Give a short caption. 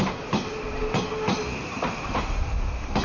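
Odakyu electric train running over rail joints: a rapid, uneven run of wheel clacks from its bogies, with a hum that comes and goes.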